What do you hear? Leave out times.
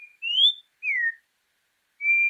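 Orange-backed troupial (João-pinto) singing: loud, clear whistled notes, some sliding up, some sliding down and some held level, given in short phrases of one to six notes with pauses between them.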